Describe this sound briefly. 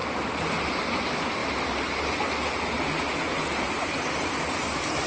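Shallow river running over stones and riffles: a steady rushing and babbling of water.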